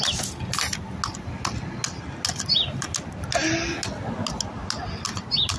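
Screwdriver tip jabbed repeatedly into a block of ice, giving sharp, irregular clicks about three times a second as it chips away at the ice.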